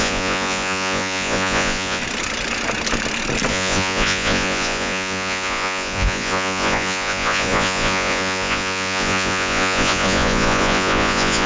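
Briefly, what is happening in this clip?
Mountain bike ridden over a rough, stony trail: steady rolling tyre noise with frequent clicks, knocks and rattles throughout.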